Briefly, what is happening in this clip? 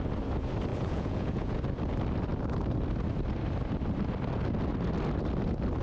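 Heavy, steady wind buffeting the microphone of a jet boat running at speed, with the rush of the boat's engine and water underneath.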